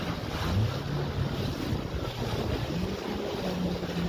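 Jet ski engine running under way. Its pitch rises about a second in, then again about three seconds in, and holds. Over it are wind buffeting the microphone and water spray rushing off the hull.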